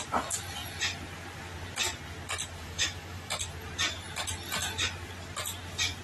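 Computer mouse clicking in quick, irregular clicks, some in close pairs, as bullet chess moves are played, over a faint steady low hum.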